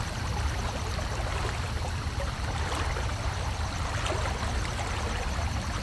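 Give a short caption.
Steady trickling, running water in a large aquarium tank, over a low hum and a faint high whine.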